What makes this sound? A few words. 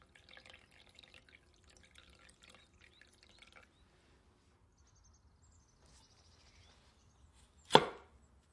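pouring water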